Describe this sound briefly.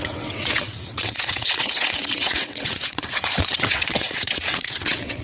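A foil 2022 Donruss Racing trading-card pack crinkling and tearing as it is handled and ripped open, with many small crackles and clicks.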